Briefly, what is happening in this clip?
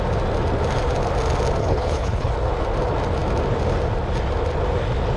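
A vehicle running steadily: a constant loud rumble with a steady hum over it.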